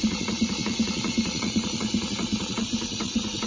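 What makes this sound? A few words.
steam engine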